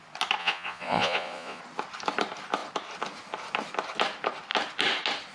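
Worm-drive hose clamp on a rubber airbox intake boot being tightened with a 6 mm socket driver: an irregular run of short sharp clicks and ticks, several a second, starting about half a second in.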